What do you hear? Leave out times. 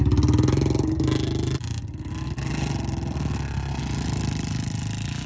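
Two Royal Enfield Bullet motorcycles' single-cylinder engines revving hard as their rear wheels spin in loose dirt.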